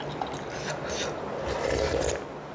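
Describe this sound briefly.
Eating sounds from a bowl of clam kalguksu.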